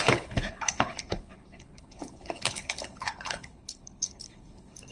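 Metal clip and fittings of a retractable dog leash and harness being handled: quick jingling clicks and clinks, with a few low knocks near the start, thinning out after about three and a half seconds.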